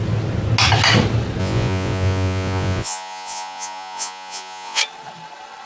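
Spatula clicking and tapping as pastry cream is scooped from a glass bowl and dabbed onto dough: two louder knocks about a second in, a few light ticks, and a sharp click about five seconds in. A low hum underneath cuts off about three seconds in.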